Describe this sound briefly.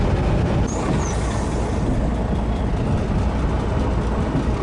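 Croatian motor train heard on board, running through a station yard: a steady rumble of wheels on the track.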